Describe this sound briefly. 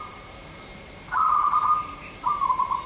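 Zebra dove (perkutut) cooing.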